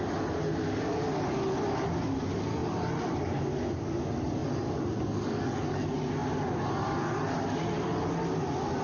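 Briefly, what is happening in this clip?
A field of 305 winged sprint cars racing on a dirt oval, their 305-cubic-inch V8 engines running hard together. The sound is loud and steady, with the engine pitch wavering up and down as cars come off and back onto the throttle and pass by.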